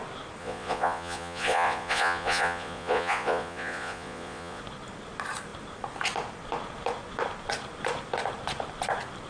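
Butter, milk cream and milk powder being beaten by hand in a bowl: faint, irregular clicks and scrapes of the utensil against the bowl, two or three a second.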